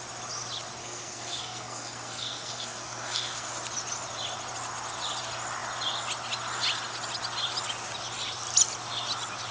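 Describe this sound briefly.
Outdoor evening ambience of small birds chirping in many short, quick high notes.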